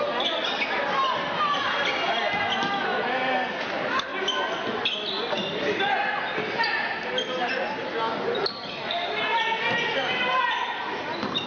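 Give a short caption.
Basketball dribbling and bouncing on a gym's hardwood floor during a game, with continuous spectator chatter and shouts echoing through the hall.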